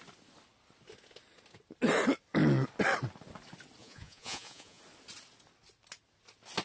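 A person coughs twice about one and a half seconds in, the second cough with a hoarse, falling voiced tail, followed by a few quieter short knocks and rustles.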